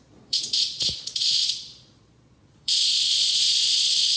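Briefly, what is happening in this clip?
Cicada giving its loud, harsh distress buzz while a cat catches and holds it. The buzz comes in bouts.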